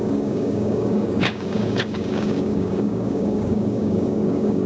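Steady drone of a B-17 Flying Fortress's four Wright Cyclone radial engines in flight, with two short sharp clicks about one and a half seconds in, half a second apart.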